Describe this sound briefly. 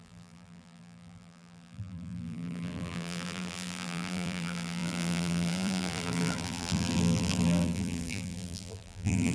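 Nissan Terrano's engine pulling off-road.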